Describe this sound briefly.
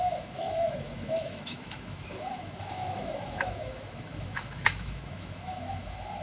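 A bird cooing over and over in short wavering phrases, faint. It is mixed with soft rustles and a few sharp clicks from sheet paper being pressed and creased by hand.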